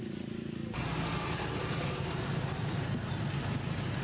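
Street traffic with motor scooters passing: a steady rumble of traffic that gets louder about a second in.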